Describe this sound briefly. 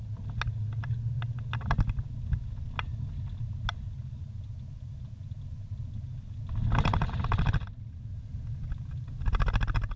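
Vehicle driving slowly over a rough dirt road, heard from inside the cab: a steady low rumble of engine and tyres with frequent rattles and knocks as it jolts over bumps.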